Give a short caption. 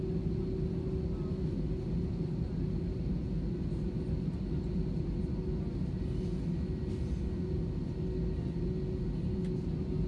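Steady cabin rumble inside an Airbus A320 taxiing with its engines at low thrust, with a steady hum held throughout.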